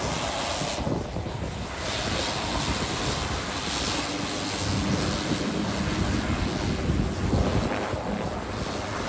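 Epic E1000 single-engine turboprop taxiing, its engine and propeller running steadily at low power. Wind buffets the microphone near the end.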